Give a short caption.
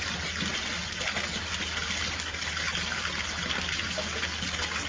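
Water pouring steadily over the stone ledge of a small garden fountain, with a low steady hum underneath.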